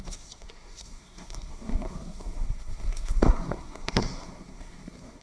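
People sitting down after a hymn: an irregular run of knocks, thumps and shuffling from seats, feet and hymn books, loudest about three seconds in.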